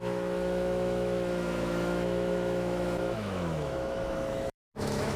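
An engine running steadily at high revs, then slowing with a falling pitch a little past halfway. The sound drops out to silence briefly twice, near the start and near the end.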